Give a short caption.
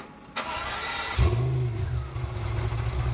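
Supercar engines started and revved one after another, with cuts between clips.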